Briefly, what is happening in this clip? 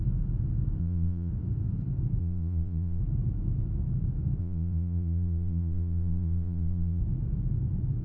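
Steady low rumble of engine and airflow noise heard inside the cabin of a Boeing 787-9 in its climb after takeoff.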